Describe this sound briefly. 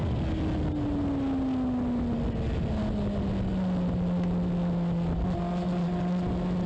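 2013 Kawasaki ZX-6R 636's inline-four engine running at speed, with wind rushing over the bike.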